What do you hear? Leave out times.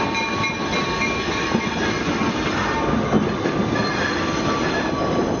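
Diesel-hauled train rolling slowly past on a curve.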